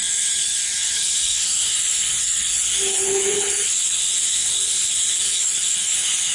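Electric permanent-makeup tattoo pen buzzing steadily with a high motor whine as it works pigment into an eyebrow.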